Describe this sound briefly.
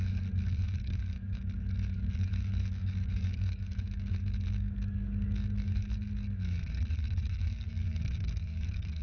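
Moped or scooter engine running steadily while riding, with road and wind noise.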